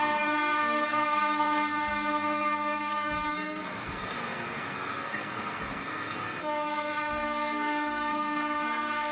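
Locomotive horn of the departing Tejas Express sounding two long steady blasts. The first cuts off about three and a half seconds in. After a gap filled with the rumble of the moving train, the second starts suddenly about two-thirds of the way through and carries on.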